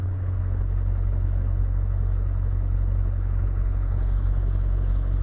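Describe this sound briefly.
Narrowboat's diesel engine running steadily at cruising speed, a loud low hum.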